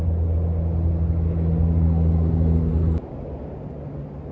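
Steady low engine hum with a deep tone and overtones that stops suddenly about three seconds in, leaving a fainter, higher hum.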